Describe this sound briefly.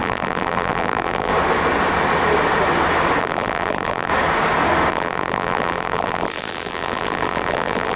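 South Western Railway Class 450 electric multiple unit running into the platform, a steady rumble.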